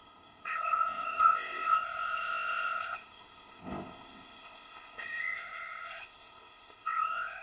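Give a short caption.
Two stray cats meowing in turn for food.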